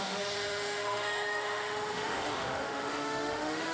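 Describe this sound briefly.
Several racing kart engines revving and easing off as the karts lap the circuit. Their pitches rise and fall and overlap, without a break.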